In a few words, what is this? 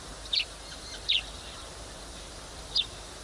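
animal calls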